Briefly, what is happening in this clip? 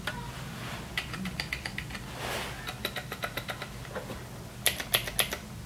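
Typing on a RedScarf 68 mechanical keyboard whose Cherry MX Blue switches are fitted with J-clip spacers, which take away the click and leave a tactile keystroke. Keys are struck in quick runs with short pauses between.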